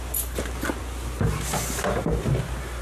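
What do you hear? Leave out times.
Footsteps climbing wooden basement stairs.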